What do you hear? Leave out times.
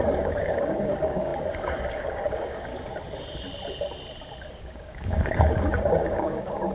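Scuba diver's breathing heard underwater.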